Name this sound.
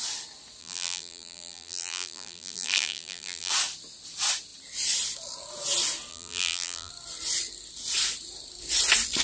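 hand tool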